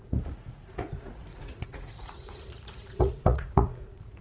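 Three quick knocks of knuckles on a wooden cabin door, about three seconds in, after a faint bump.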